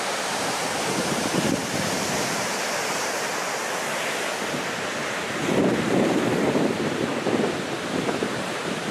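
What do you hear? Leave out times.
Ocean surf from a 4 to 5 foot swell breaking and washing onto the beach, a steady rushing noise.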